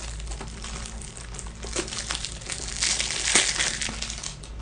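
Plastic wrapping crinkling and crumpling in the hands, a run of crackly ticks that gets denser and louder about three seconds in.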